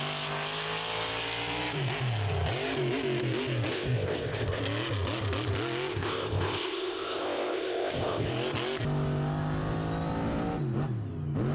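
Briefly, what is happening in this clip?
A 1520-horsepower mega truck's engine, heard from inside the cab, revving hard in repeated rising sweeps and dropping back between them as it runs a dirt track. A steady hiss rides over the engine during the longer pulls.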